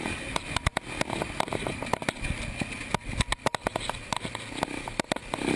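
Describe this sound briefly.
Dirt bike engine revving up and down under the rider's throttle, with frequent sharp knocks and rattles from the bike over the rough trail.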